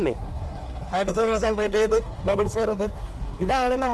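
A man talking in Malayalam over a small motorcycle engine idling steadily underneath. The engine runs with a homemade water-electrolysis hydrogen generator switched on.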